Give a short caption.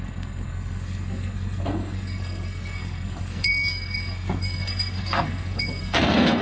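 Sheep hooves knocking on the metal floor of a livestock trailer as ewes step and jump out through the rear door.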